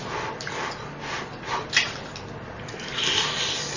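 Close-miked chewing and lip smacking of sticky, sauce-coated barbecue chicken wings: irregular wet mouth noises with a sharp smack about two seconds in.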